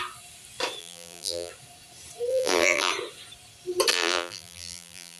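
A few short coughs, the two loudest near the middle, with light scraping and clinking of a metal spoon in a roasting pan of stuffing between them.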